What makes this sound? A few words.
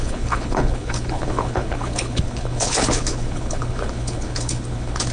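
crab eating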